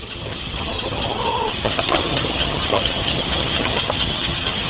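A hen clucking, with a short call about a second in, over a steady high-pitched background drone. A few sharp clicks or knocks come later.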